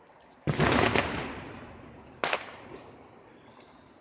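Fireworks going off: a loud bang about a second in that dies away over a second or so, then a second, sharper bang about a second and a half later.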